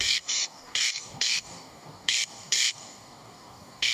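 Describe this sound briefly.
Corn crake calling: a dry, rasping double note, crex-crex, repeated over and over in steady pairs, broken by a few short pauses.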